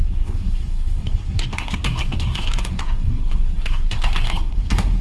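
Typing on a computer keyboard: a few quick runs of keystrokes from about one and a half seconds in, over a faint low hum.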